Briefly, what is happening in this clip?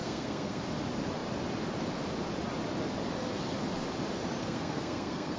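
Sea surf breaking steadily on a beach.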